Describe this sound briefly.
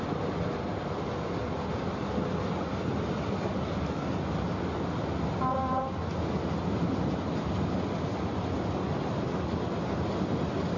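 A long freight train of flat wagons loaded with steel pipes rolling past at speed.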